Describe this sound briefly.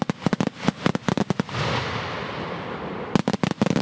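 Daytime aerial fireworks shells bursting in a dense, unbroken barrage: many sharp bangs in quick succession, at times so close together that they run into one another.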